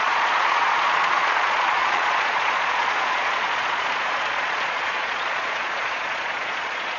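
Steady applause from a crowd, slowly fading.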